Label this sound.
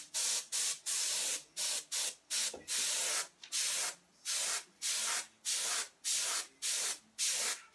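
compressed air can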